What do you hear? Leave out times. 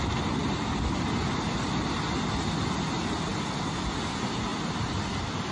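Waves washing onto a sandy beach, with wind rumbling on the microphone.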